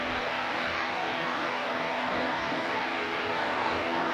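Single-engine Cessna's piston engine and propeller droning steadily in cruise flight, heard inside the cabin with a constant rush of air noise. The pitch and level stay even throughout.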